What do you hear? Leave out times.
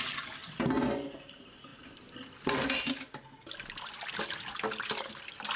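Tap water running and splashing as chopped chicken pieces are washed by hand in a sink.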